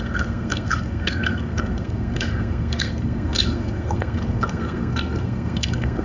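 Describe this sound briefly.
Close-miked gum chewing.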